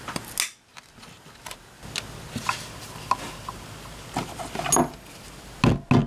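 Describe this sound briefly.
A hammer striking a steel punch held upright on leather over a stone slab, punching holes and setting eyelets.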